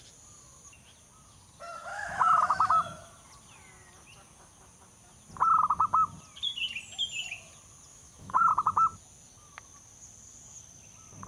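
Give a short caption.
Wild zebra dove (perkutut) cooing.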